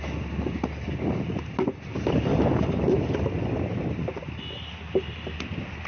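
Hand moulding of mud bricks: wet clay and sand being handled and scraped around a brick mould, with a sharp knock a little under two seconds in and a second knock about a second later.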